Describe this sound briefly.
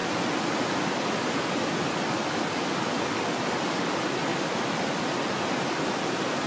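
Small waterfall: water pouring steadily over rock ledges, an even rushing noise that does not change.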